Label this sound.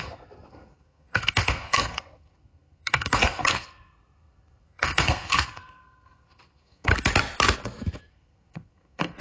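stapler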